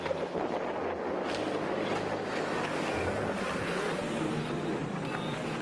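Racing jet ski engine running at speed as it sweeps past close by, with the rush of its spray.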